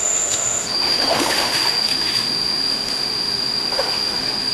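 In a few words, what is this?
fish splash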